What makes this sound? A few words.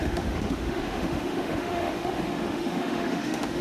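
model steam train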